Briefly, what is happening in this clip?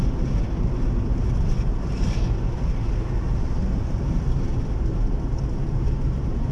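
Steady low rumble of a car driving, heard from inside its cabin.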